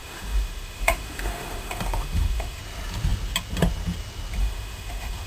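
A few light metallic clicks and taps as a dial test indicator and its stand are handled and set against the hot cap, the sharpest about half a second in and again about three and a half seconds in, over a low steady rumble.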